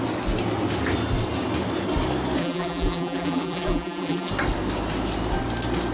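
Cumin and mustard seeds sizzling steadily in hot oil in a frying pan, with a few sharp pops as the seeds crackle: the tempering (tadka) stage, when the seeds are left to splutter in the hot oil.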